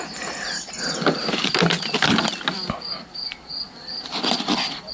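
Insect chirping in a steady high rhythm, about three chirps a second. A few sharp clicks and crackles of close handling cut in, loudest about two seconds in and once more near the end.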